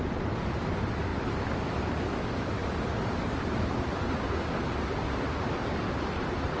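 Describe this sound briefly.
Mountain stream rushing over boulders.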